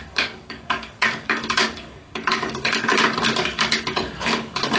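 Live click beetles jumping as they heat in a covered frying pan, ticking against the pan and its glass lid. Scattered single clicks at first, then from about halfway a rapid, dense clatter.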